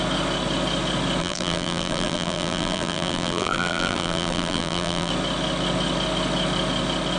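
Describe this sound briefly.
A steady mechanical hum, like a small motor running, goes on throughout.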